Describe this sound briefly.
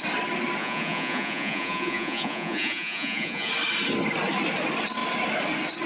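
Volvo crawler excavator working: its diesel engine runs under load with a steady high hydraulic whine as the upper structure swings and the boom moves.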